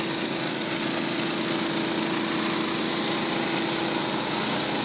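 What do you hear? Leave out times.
Several small petrol-engine water pumps, 3-inch and 4-inch trash-pump type, running together at a steady speed while pumping water out of a flooded boat hold.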